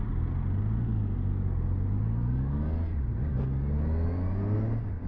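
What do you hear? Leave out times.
Kawasaki Versys 1000's inline-four engine, on its stock exhaust, accelerating away through the gears.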